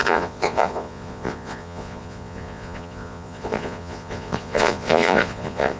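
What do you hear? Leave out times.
Handling noise from hands working a rubber inverter coolant hose and its clamp: scattered clicks and knocks.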